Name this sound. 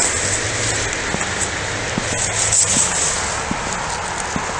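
footsteps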